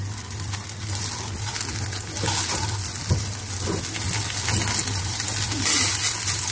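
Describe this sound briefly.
Cooking oil heating in a nonstick frying pan, crackling faintly and growing louder.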